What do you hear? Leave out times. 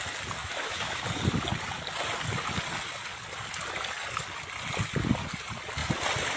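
Steady splashing and trickling of shallow water, with occasional low thuds.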